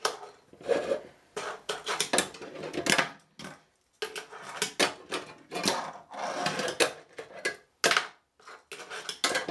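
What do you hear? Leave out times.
29 mm Tech Deck fingerboard worked by hand on a granite countertop and a plastic stair-and-ramp set: many sharp clacks of the board popping and landing, with short stretches of its small plastic wheels rolling.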